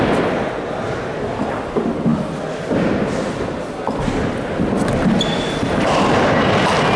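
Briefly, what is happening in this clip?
Busy ninepin bowling hall during competition: continuous crowd chatter with the rumble and thuds of balls on the lanes and pins being knocked down.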